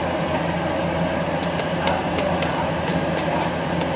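Sharp, irregular clicks and crackles as metal tongs turn freshly air-fried, crisp-skinned pork belly pieces in the air fryer basket, over a steady low hum.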